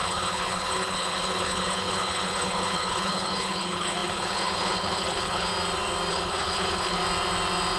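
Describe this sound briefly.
DJI multirotor drone's electric motors and propellers whirring steadily, heard up close from the camera on board.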